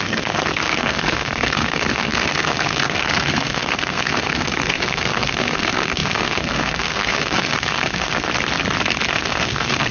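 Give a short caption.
Steady rain pattering on an umbrella held overhead.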